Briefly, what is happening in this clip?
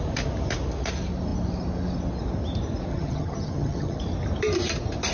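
Metal camp cookware clinking and clattering as small pots and a kettle are handled: a run of light clinks.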